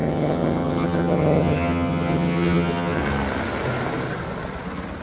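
Helicopter passing low overhead, its rotor beating with an engine whine. It grows louder, the pitch drops as it goes by about three seconds in, and then it fades away.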